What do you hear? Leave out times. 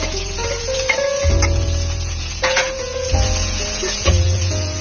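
Chopped potato, onion and greens sizzling in hot oil in a frying pan.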